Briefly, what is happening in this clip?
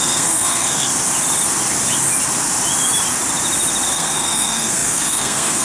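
Insects chirping steadily in the background: a regular high-pitched pulsing chirp.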